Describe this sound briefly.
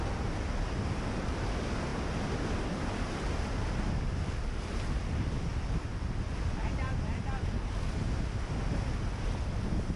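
Whitewater river rapids rushing steadily and loudly around an inflatable raft, with wind buffeting the microphone.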